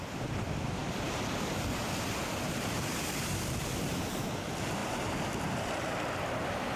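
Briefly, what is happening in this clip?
Storm waves breaking and washing up a shingle beach: a loud, continuous rush of surf with no let-up.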